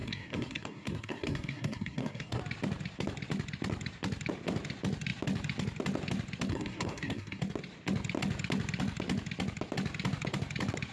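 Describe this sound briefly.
Fireworks finale barrage.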